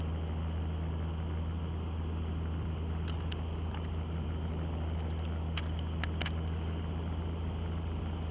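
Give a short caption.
Steady drone of a light single-engine airplane's engine and propeller heard inside the cabin.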